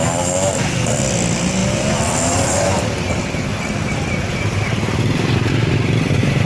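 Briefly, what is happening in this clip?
Motorbike engines running as the bikes ride past on a street.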